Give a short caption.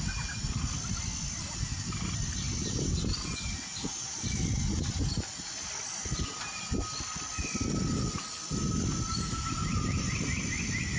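Outdoor ambience of small birds chirping and trilling over a steady high-pitched drone.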